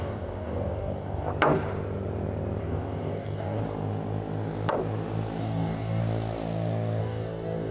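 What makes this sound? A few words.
hammer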